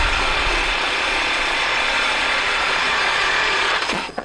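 Reciprocating saw with a bimetal blade cutting through a metal rod held in a lathe chuck, a steady harsh sawing that stops about four seconds in. This is a rough pre-cut at a scored line, to be finished to exact length on the lathe.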